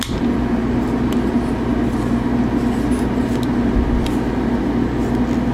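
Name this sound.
plastic toy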